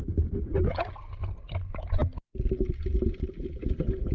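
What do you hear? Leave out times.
Muffled underwater water movement heard through a camera's waterproof housing, with many sharp clicks and knocks, some in quick runs.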